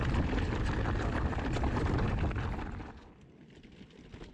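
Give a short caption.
Wind rush and ride noise on the camera microphone of an electric mountain bike descending rough singletrack, with tyres on rock and frequent knocks and rattles from the bike.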